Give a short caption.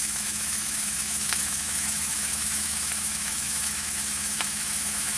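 Shell-on shrimp sizzling in oil in a frying pan: a steady high hiss with a few scattered sharp clicks.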